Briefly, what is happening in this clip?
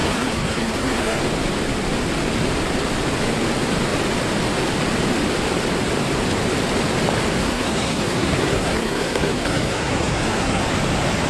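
Waterfall rushing steadily as water pours over rock ledges and plunges into a pool.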